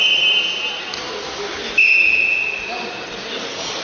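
Two referee's whistle blasts, each about a second long: a shorter one just after the start and a louder one about two seconds in.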